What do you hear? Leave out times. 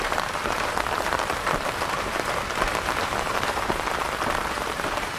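Steady rain falling, a dense even hiss of many small drops.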